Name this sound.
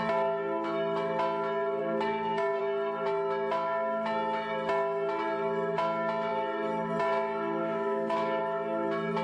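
church bell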